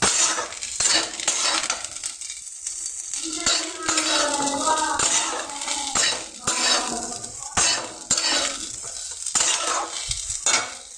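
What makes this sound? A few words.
frying food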